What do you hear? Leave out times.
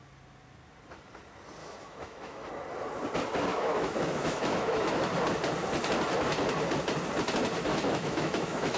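Shin-Keisei Electric Railway commuter train passing close by, its wheels clacking over the rail joints.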